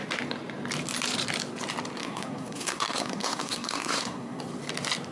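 Small plastic bag crinkling and rustling as it is handled, with scattered small clicks.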